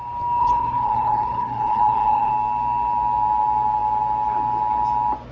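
Emergency Alert System attention signal: two steady tones sounding together, fading in and then cutting off suddenly about five seconds in. It announces an emergency broadcast, here a child abduction (AMBER) alert.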